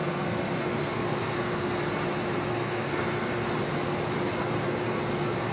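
Steady mechanical hum with a constant low tone under an even hiss, from an electric train creeping through an automatic train-wash plant.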